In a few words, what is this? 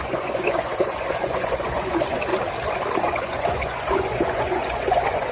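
stream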